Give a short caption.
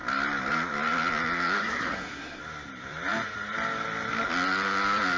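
Dirt bike engine ridden hard, picked up by the rider's helmet camera.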